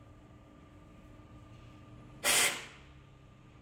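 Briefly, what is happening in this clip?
Teddy bear stuffing machine blowing fibre fill with compressed air. It gives loud hissing blasts.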